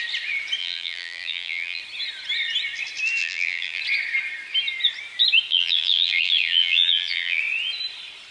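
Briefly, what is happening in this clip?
Several songbirds chirping and twittering continuously in quick, high, overlapping phrases.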